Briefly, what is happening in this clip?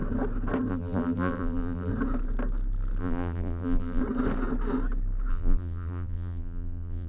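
An off-road vehicle engine idling close by, a steady low drone.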